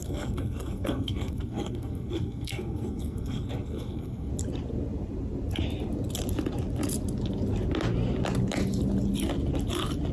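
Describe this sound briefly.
Close-up eating sounds: crunchy bites and chewing of sauce-coated Korean fried chicken, with sharp crackling clicks throughout.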